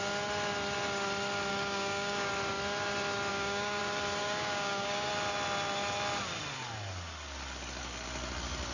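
Mountfield MS38 two-stroke chainsaw engine running steadily, then winding down in pitch about six seconds in as it stops. A low rumble carries on for a couple of seconds before the sound cuts off.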